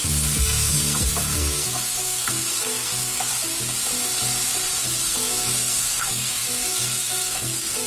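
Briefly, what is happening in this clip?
Cubes of flank steak sizzling in olive oil in a nonstick frying pan, with the scrape and clatter of a wooden spatula stirring and turning the pieces.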